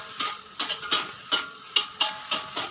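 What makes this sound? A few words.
wok stirring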